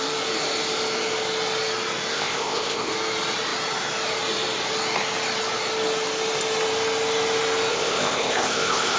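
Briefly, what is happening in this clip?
Hoover WindTunnel Lite upright vacuum cleaner running steadily on carpet, its motor giving a constant whine over the rush of air. Its brushroll belt is shot.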